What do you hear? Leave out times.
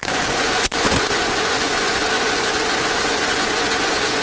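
Onboard audio from a radio-controlled model jet in flight: a steady rush of air with a faint motor whine.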